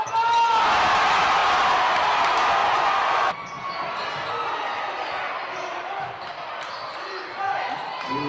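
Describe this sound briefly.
Basketball game sounds in a gym: a ball bouncing on the hardwood floor, sneakers squeaking and the crowd talking.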